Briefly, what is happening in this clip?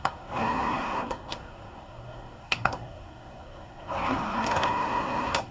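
Sharp VC-H972 VHS VCR's tape-loading mechanism cycling: the loading motor whirs in two short runs, with plastic clicks and clunks from the gears and tape guides between and after them. The loading motor is noisy, and the owner suspects it is slipping, so the machine will not finish its loading cycle.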